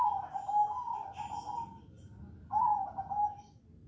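Zebra dove (perkutut) cooing: a long phrase of low, pulsing coo notes for about two seconds, then a shorter phrase a little before the three-second mark.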